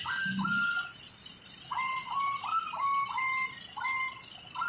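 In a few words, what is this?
bus engine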